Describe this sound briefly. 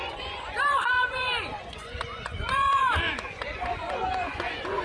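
Spectators shouting encouragement at relay runners.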